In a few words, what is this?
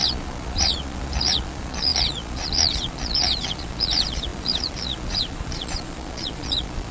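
kingfisher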